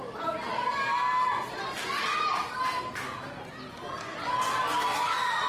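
Football spectators shouting and cheering, several voices calling out at once. The shouting eases off about halfway through and swells again near the end.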